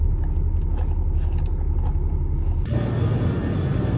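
Low rumble inside a car's cabin. About three seconds in it cuts abruptly to a different steady hum with hiss.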